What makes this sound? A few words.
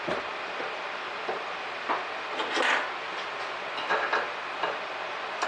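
metal tools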